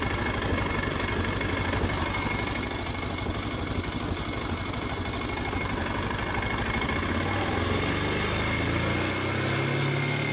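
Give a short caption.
Stels 500GT ATV engine running at idle.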